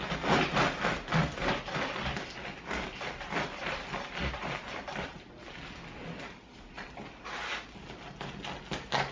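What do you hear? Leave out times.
Serrated bread knife sawing back and forth through a crusty sourdough loaf, the crisp crust crackling under each stroke.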